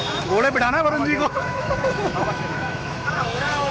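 Busy street crowd: voices talking and calling out over a steady background of traffic noise from motorcycles and other vehicles.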